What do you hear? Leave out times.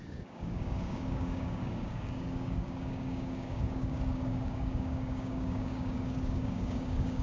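Ship's engine droning, a steady low hum of unchanging pitch over wind and water noise.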